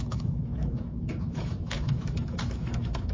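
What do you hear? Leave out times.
Typing on a computer keyboard: quick, irregular key clicks over a steady low hum.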